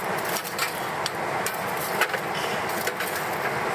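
Wood fire crackling in a small steel fire grill, with scattered sharp clicks from the burning firewood and from tongs poking it, over a steady hiss.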